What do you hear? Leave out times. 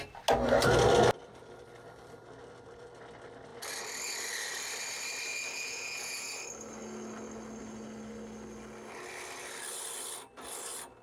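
Benchtop drill press drilling holes in steel tube. A few knocks and clanks of metal come first.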